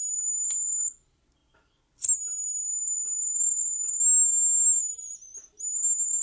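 Piezo buzzer of a homemade fire-alarm circuit giving a steady, shrill, high-pitched tone, set off as the IR receiver detects a lighter flame. It sounds for about a second, stops, then sounds again for about five seconds after a click of the lighter being struck, wavering slightly near the end.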